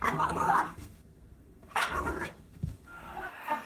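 A dog barking: two barks about two seconds apart, the first lasting nearly a second, the second shorter.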